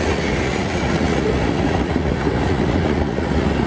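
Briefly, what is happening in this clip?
Freight cars of a mixed freight train rolling past close by: a steady rumble of steel wheels on the rails, with wheels clicking over the rail joints.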